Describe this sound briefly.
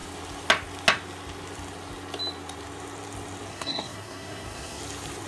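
Chopped vegetables and tomatoes sizzling in a nonstick frying pan as a silicone spatula stirs them, over a steady hum.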